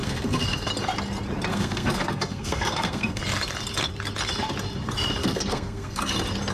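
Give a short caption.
Reverse vending machines taking in empty drink containers: a steady motor hum with whirring, ratcheting mechanisms, and many clunks as glass bottles, cans and plastic bottles are fed in one after another, with glass bottles clinking and clattering.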